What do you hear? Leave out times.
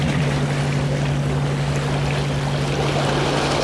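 Small sea waves lapping and washing against shoreline rocks, with a steady low hum underneath.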